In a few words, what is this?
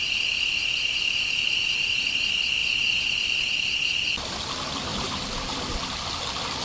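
insects, creek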